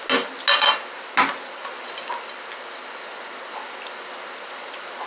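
A metal fork clicking sharply against a glass plate, five quick ticks in the first second and a half, then only faint background hiss.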